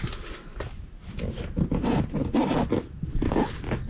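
Irregular rustling and scraping as a hand handles and shifts a black vinyl motorcycle seat, getting louder about one and a half seconds in.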